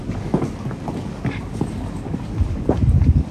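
Footsteps of a few people walking on brick paving, hard soles tapping irregularly about twice a second.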